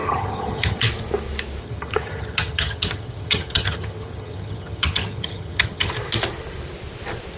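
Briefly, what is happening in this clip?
Keys being typed on a full-size computer keyboard: short sharp clicks in irregular runs of two to four strokes with pauses between, as a command is entered.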